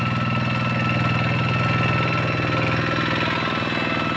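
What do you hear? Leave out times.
Hand tractor's diesel engine running steadily while pulling a plough through dry paddy soil.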